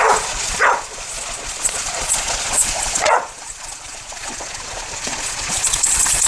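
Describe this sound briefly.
Dog barking in short calls: four quick barks.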